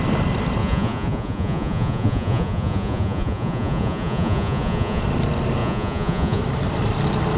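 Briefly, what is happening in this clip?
Motorcycle engine running steadily on the move, a loud low rumble mixed with wind noise on the microphone.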